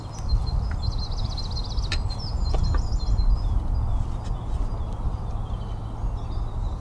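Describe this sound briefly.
Songbirds singing high chirps and a rapid trill over a low rumble, with a few sharp clicks.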